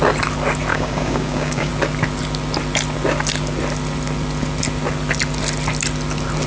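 A person chewing a mouthful of rice and fish curry eaten by hand: faint, irregular mouth clicks and smacks.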